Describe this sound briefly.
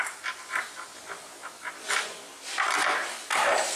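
Hand screwdriver driving screws into a plastic TV back cover.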